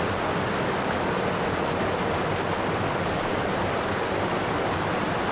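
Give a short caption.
A steady, even rushing noise with no clear animal calls, only a few faint brief tones here and there.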